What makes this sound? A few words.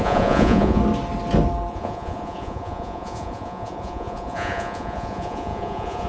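train inverter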